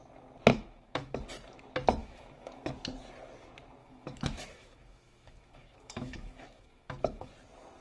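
Flat wooden spoon stirring chunks of strawberry in a stainless steel saucepan, knocking and scraping against the pan's side and bottom in about eight irregular knocks, the loudest near the end.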